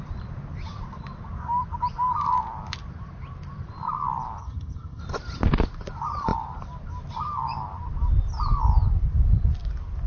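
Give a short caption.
Birds calling: runs of quick, evenly repeated notes, with scattered higher chirps over them. A few sharp clicks cut in.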